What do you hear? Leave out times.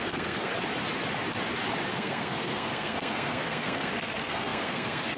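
Wood fire burning under a fish grilling on a bamboo rack.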